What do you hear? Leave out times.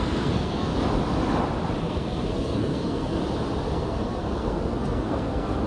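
Surf breaking and washing up a sand beach in a steady rush, with wind buffeting the microphone.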